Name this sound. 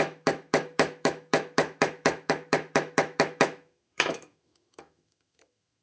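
hammer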